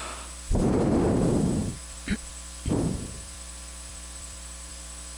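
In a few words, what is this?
breath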